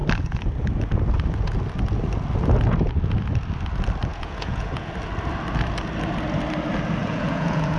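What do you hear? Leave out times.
Wind buffeting the microphone on a moving bicycle, with a low rumble from riding over a concrete path.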